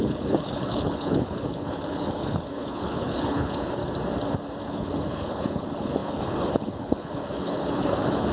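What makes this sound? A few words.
hose spray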